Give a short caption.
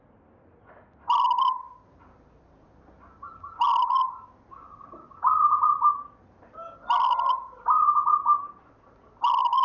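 A zebra dove (perkutut) cooing over and over.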